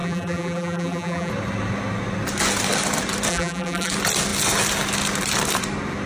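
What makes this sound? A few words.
plastic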